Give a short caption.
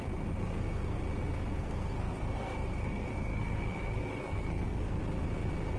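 Loud, steady cabin noise of a helicopter in flight: a deep drone from the engine and rotor.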